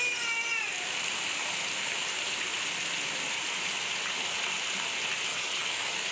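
Steady rain falling on the street and rooftops, with water pouring from roof drain spouts. A short vocal call falling in pitch sounds in the first second.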